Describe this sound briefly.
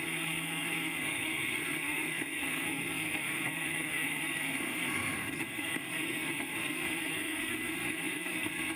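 Modified race car's engine running at speed on track, its note shifting a little now and then, heard from inside the cockpit along with steady wind and road noise.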